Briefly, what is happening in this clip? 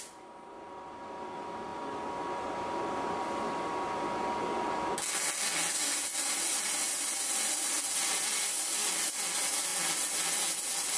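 Spool-gun MIG welding arc on 1/16 inch aluminum in short-circuit transfer, running steadily.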